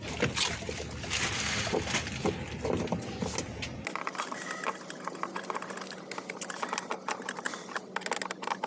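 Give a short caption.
Scattered clicks and small metallic clinks of a screwdriver and the metal steering linkage being worked loose from a plastic kids' ride-on car.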